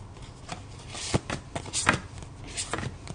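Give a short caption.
Stiff paper cards and sheets handled and set down on a wooden desktop: a string of irregular light taps, flicks and paper rustles.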